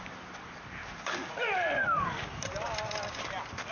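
A softball bat strikes the ball with a sharp crack about a second in, followed by loud shouting from the field.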